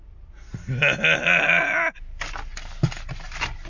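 A man's drawn-out groan lasting just over a second, followed by a string of short clicks and rustles over a low rumble.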